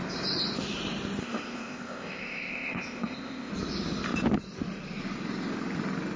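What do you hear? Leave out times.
Go-kart engine running, heard on board while lapping, its pitch rising and falling with the throttle.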